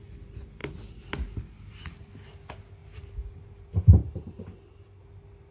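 A munchkin cat landing on a carpeted floor after leaping up for a tossed toy ball: a cluster of soft thumps about four seconds in, with scattered light taps and ticks before it.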